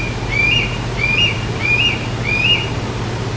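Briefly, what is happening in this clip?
Juvenile red-tailed hawk's begging cries for its parents.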